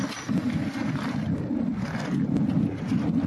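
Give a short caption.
Wind buffeting the microphone and the clatter of a downhill mountain bike rattling over a rough trail at speed.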